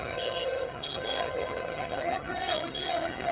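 A crowd of people talking and calling out close by, with several short vehicle horn toots from street traffic mixed in.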